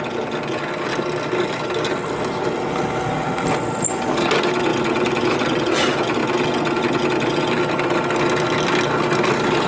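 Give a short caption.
Electric drill running steadily as it bores holes through a wooden Telecaster-style guitar body.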